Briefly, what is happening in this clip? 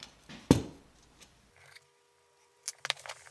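Small metal parts of a copper-and-stainless-steel mini grill clinking and rattling as they are handled on a wooden workbench: steel rods, copper tube and small nuts. The sounds come as irregular bursts of clicks and jingles, over a faint steady hum.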